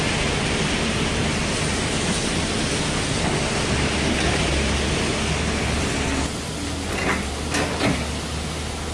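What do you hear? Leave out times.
An old hydraulic excavator's diesel engine runs steadily under working load, with scattered short knocks and clunks as the bucket works a pile of oil palm fruit bunches.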